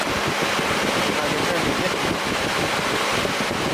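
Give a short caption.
Electric radiator cooling fan, taken from a mid-1990s Ford Thunderbird and fitted in place of the engine-driven fan, running with a steady loud rush of air.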